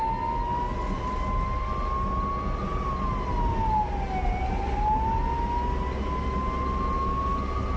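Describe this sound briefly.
Ambulance siren wailing.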